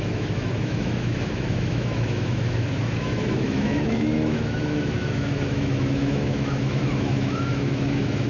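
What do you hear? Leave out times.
A motor vehicle's engine running steadily as it moves slowly through floodwater.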